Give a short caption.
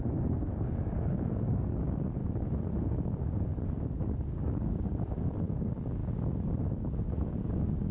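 Car exhaust fitted with Mishimoto muffler deletes and a Magnaflow Tru X X-pipe, heard from outside the car while accelerating.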